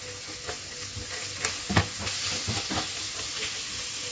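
Raw chicken cubes and chopped onion sizzling in butter in a non-stick grill pan, with a steady hiss and a spatula scraping and knocking against the pan a few times as they are stirred, frying until the chicken turns from pink to white.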